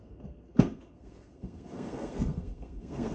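A single sharp knock just under a second in, then about two seconds of rustling and scuffing handling noise with low thuds.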